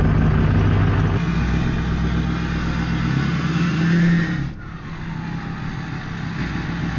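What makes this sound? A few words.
diesel engine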